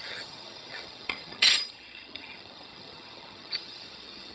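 Light clicks and knocks of plates and utensils on a table, with one louder, brief clatter about one and a half seconds in.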